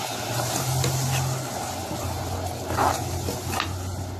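Tomato paste and shallots sizzling in a pressure cooker while a steel ladle stirs them, with several sharp clicks as the ladle knocks against the pot.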